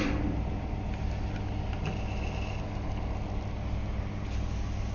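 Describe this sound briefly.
A steady low hum runs throughout.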